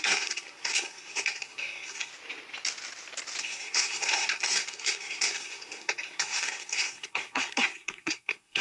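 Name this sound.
footsteps in leaves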